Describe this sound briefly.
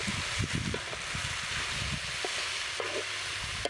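Chicken and broad beans sizzling in a metal pot over a wood fire, a steady hiss, with the slotted spatula scraping and knocking against the pot as the pieces are stirred.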